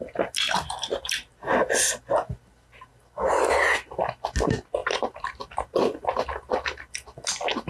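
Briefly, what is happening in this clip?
Close-miked mukbang eating of tteokbokki.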